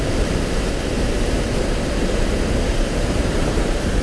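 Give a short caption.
Motorcycle riding at speed: a steady rush of wind over the microphone with the engine droning underneath.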